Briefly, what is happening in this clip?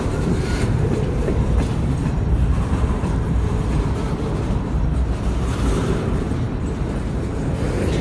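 Freight cars rolling past at close range: a steady rumble of steel wheels on rail, with clickety-clack of wheels over the rail joints.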